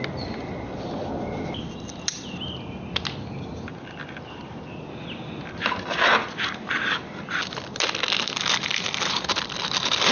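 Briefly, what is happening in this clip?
Power drill running in several short bursts, its pitch rising as it spins up, while mounting holes are drilled for an antenna bracket. Later come scattered clicks and rattles of small parts and cable fittings being handled.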